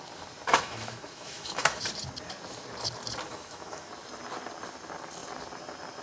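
Noodle soup broth bubbling at a rolling boil in a pot, a steady soft bubbling and crackle. Two sharp knocks stand out, about a second in and just before two seconds, with a few lighter ticks around three seconds.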